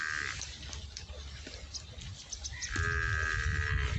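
Rajanpuri goat bleating twice: a short call at the start and a longer one about three seconds in.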